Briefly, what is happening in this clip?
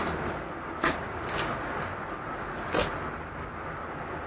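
Soft rustling of cloth being handled.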